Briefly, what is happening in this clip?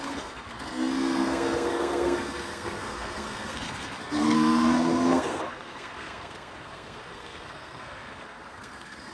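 2023 KTM 300 EXC two-stroke dirt bike engine running while being ridden.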